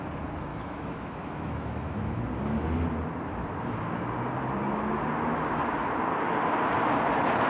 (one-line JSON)
{"title": "Queens University Belfast", "date": "2020-03-27 13:00:00", "description": "A Friday afternoon with no students circling around the campus, it has left a void in Queen’s quarter, such as being in the middle of an open dessert and seeing no signs of life for great distances.", "latitude": "54.58", "longitude": "-5.94", "altitude": "17", "timezone": "Europe/London"}